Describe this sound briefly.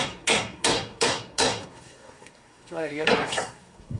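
Hand hammer striking a steel punch set against a lower ball joint, driving the old staked-in joint out of the steering knuckle.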